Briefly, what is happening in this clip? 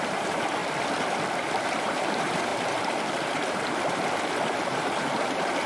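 Rocky stream rushing steadily as it cascades over boulders.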